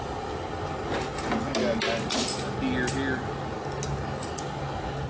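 Small handheld propane torch burning with a steady hiss, shut off near the end. A few sharp clinks and knocks about two seconds in, as hands work the welder's gas-hose barb fitting.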